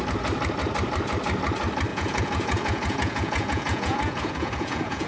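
Small fishing boat's engine running steadily, with an even, fast low pulse of about eight to nine beats a second.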